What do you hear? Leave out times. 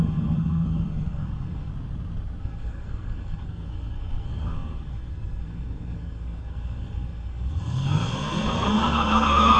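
A drag car doing a burnout.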